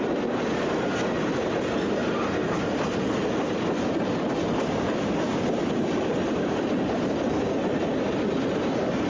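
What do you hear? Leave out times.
Boxcars of a long freight train rolling past close by: a loud, steady rattle of steel wheels on the rails, with scattered clacks of wheels over rail joints.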